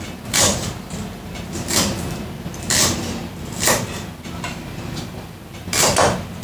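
Kitchen knife slicing shallots on a round wooden chopping block: quiet, irregular taps of the blade striking the wood, about one a second, coming closer together in the last couple of seconds.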